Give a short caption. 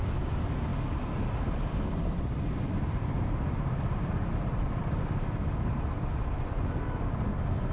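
Steady rush of wind and road noise picked up on a moving motorcycle, heaviest in the low end and holding even throughout.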